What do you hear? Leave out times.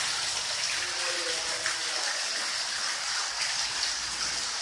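Heavy rain pouring down and splashing onto a flooded concrete doorway and floor: a loud, steady rush of water.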